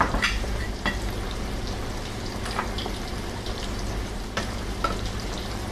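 Flour-coated chicken pieces deep-frying in hot soybean oil in a steel wok: a steady sizzle with a few sharp crackles.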